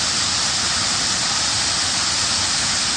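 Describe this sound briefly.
Water cascading over the stepped masonry spillway of a check dam and falling into the pool below: a steady, unbroken rush of falling water.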